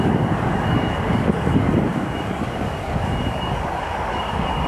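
Boeing 737-800's CFM56 jet engines on the landing rollout: a steady, loud rumble with a thin high whine, easing slightly about two seconds in.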